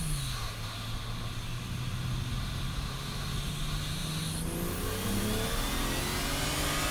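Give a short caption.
BMW 335xi's twin-turbo straight-six with a DCI intake, idling.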